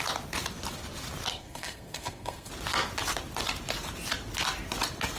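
A Lenormand (baralho cigano) card deck being shuffled by hand, with irregular soft snaps and flicks of the cards several times a second, the sharpest about three seconds in.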